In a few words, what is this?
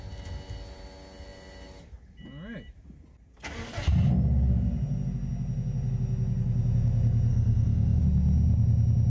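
car engine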